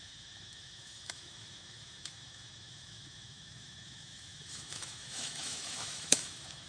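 Two faint clicks, then rustling and one loud sharp snap about five and a half seconds in, over a steady high insect drone.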